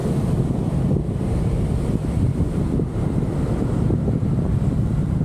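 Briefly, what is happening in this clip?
Steady low rumble of a car being driven: road and engine noise with a faint hum that wavers a little in pitch.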